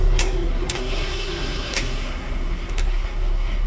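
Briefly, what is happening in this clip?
Driver's cab of a Y-train diesel railcar under way.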